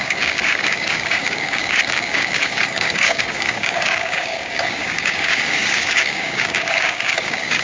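A bicycle riding along a paved road, heard from a camera mounted on the bike: a steady rush of wind and tyre noise with frequent small rattles and clicks as the bike rides over the road surface.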